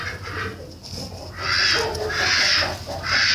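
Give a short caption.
Domestic duck quacking over and over.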